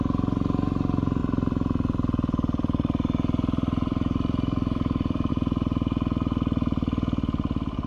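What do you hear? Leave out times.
2018 Yamaha WR250R's single-cylinder four-stroke engine running in low gear at walking pace, heard from the rider's seat.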